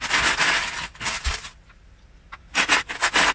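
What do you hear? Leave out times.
Hands rummaging through loose Lego bricks in a plastic storage tub.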